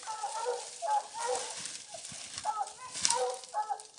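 Footsteps crashing through dry brush and dead leaves, branches crackling. Over them a hound whines in short repeated cries, about three a second.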